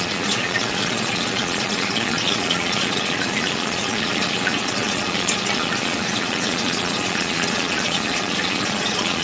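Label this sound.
water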